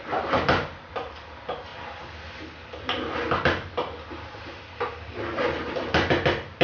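Wooden spoon stirring liquid in a plastic jug, knocking and scraping against its sides in irregular clusters of knocks.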